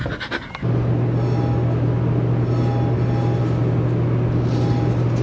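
Steady low electrical hum with a hiss over it, the room sound of a bathroom, starting about half a second in and cutting off abruptly near the end; brief rustling and clicks come before it.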